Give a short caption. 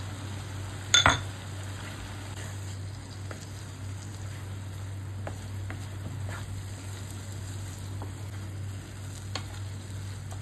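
Masala gravy with freshly added green peas sizzling in a pan while it is stirred.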